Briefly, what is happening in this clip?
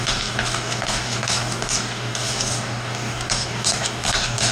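Metal fork stirring a wet cheese-and-egg mixture in a bowl, its tines clicking irregularly against the side of the bowl.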